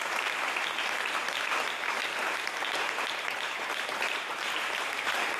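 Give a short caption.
Congregation applauding.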